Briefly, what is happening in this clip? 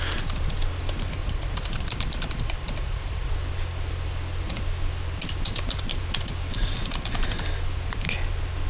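Typing on a computer keyboard.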